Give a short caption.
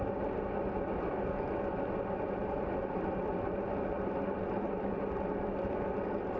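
Steady rush of wind and tyre noise from a moving bicycle, picked up by a handlebar- or helmet-mounted action camera in its housing.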